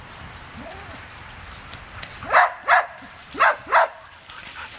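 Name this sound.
dog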